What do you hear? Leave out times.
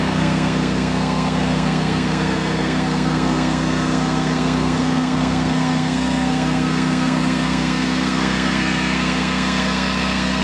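Liquid-cooled engine of a Toro Z Master zero-turn mower running steadily at an even pitch.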